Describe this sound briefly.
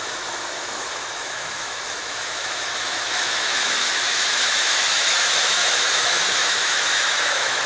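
Lionel O gauge steam locomotive and train running on three-rail track.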